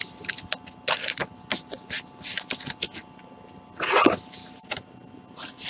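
Trading cards and a clear plastic card holder being handled: scattered light clicks and taps, with short rustles of card stock and plastic. The sharpest click comes about two and a half seconds in and a longer rustle about a second later.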